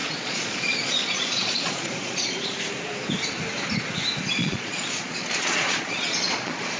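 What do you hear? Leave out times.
A cereal bag rustling and crinkling in short, irregular bursts as a dog moves about with its head inside it, with a few soft knocks along the way.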